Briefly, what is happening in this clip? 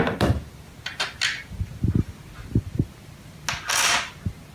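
Hands handling a phone and metal rings on a tabletop: several light clicks and taps and a few dull knocks.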